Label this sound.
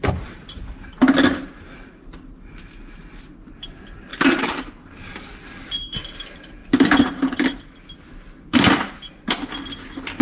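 tools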